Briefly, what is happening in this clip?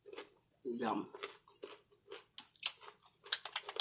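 Close-mic chewing of a crunchy mouthful of tortilla chips, with many short crackles and mouth clicks.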